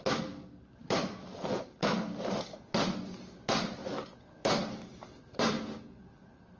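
Seven sharp strikes on a non-working disc player's metal case, evenly paced at just under one a second, each ringing briefly, with a hatchet blow the likely cause. They stop about five and a half seconds in.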